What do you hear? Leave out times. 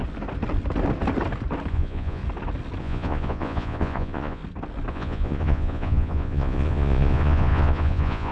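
Mountain bike descending a loose, dry dirt trail: tyres skittering over dirt and rocks, with frequent short knocks and rattles from the bike over rough ground, under a low rumble of wind on the helmet-mounted microphone.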